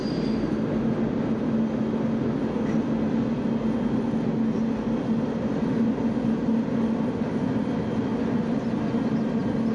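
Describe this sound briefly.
A train led by an EMD SD40-2 diesel locomotive approaching.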